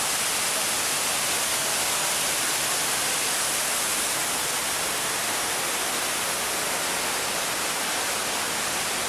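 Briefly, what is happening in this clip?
Steady rushing hiss of water in the Cloud Forest dome, even and unbroken throughout.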